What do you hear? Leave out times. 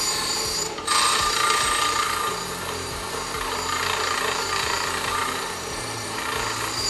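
Bench grinder's spinning wire wheel scouring rust and mill scale off a flat steel plate pressed against it, a continuous scratching hiss.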